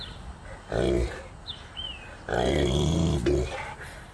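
Saint Bernard puppy growling in play with a plastic bowling pin in its mouth: a short growl about a second in, then a longer one about two and a half seconds in.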